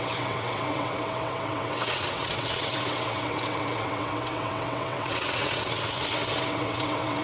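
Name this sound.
vacuum cleaner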